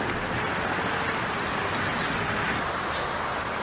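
Steady outdoor background noise with no clear event, apart from one faint click shortly after the start.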